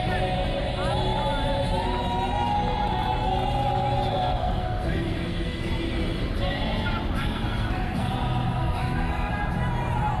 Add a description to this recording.
the event against nuclear power, Sony PCM D50 + Soundman OKM II